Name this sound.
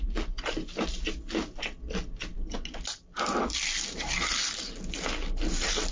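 chewing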